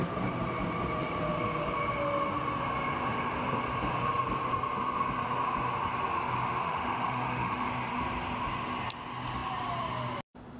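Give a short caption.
Waratah double-deck electric train running into the platform with steady wheel and rail noise. Its motor whine falls in pitch as it slows.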